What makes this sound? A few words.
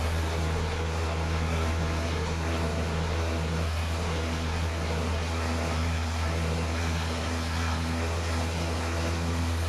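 band saw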